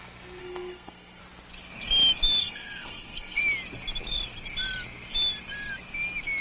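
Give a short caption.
A few sparse pitched notes.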